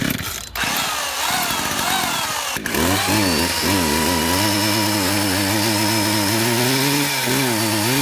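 Chainsaw running. After a short burst near the start and an uneven, rougher stretch, it settles about two and a half seconds in into a steady drone with a slightly wavering pitch.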